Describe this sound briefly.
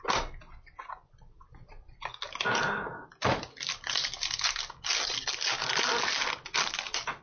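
Hands opening a trading-card box and tearing open the foil pack inside it: crinkling and ripping of the wrapper with a couple of sharp snaps.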